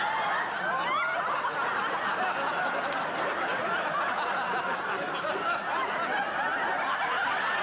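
Studio audience laughing, a crowd of many voices that breaks out suddenly and keeps up steadily at full strength.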